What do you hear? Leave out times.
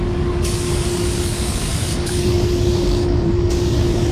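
Compressed-air gravity-feed paint spray gun hissing in bursts as the trigger is pulled and released, over a steady drone with a constant pitched tone.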